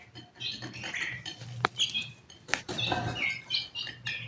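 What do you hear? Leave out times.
Birds chirping and tweeting busily, many short high calls overlapping, with a few sharp knocks between them.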